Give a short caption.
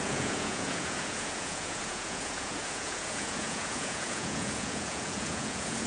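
Heavy rain pouring steadily in a thunderstorm.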